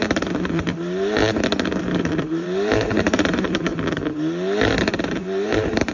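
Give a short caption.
Volkswagen Golf's exhaust as the parked engine is revved again and again, each rev rising sharply and falling back, with crackles and pops as it drops.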